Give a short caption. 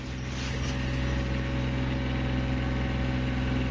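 A few knocks and rattles.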